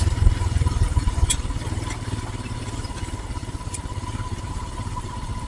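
Motorcycle running on the move, heard from the rider's mounted camera: a steady low engine and wind rumble, with three faint clicks or rattles.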